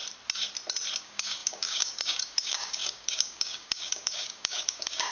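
Vegetable peeler scraping strips off an asparagus spear on a plastic cutting board, in quick repeated short strokes with light knocks against the board.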